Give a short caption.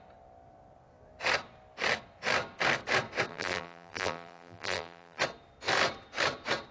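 Cordless power driver with a socket running a bolt through the curtain pipe into the chuck of the roll-up curtain gear motor.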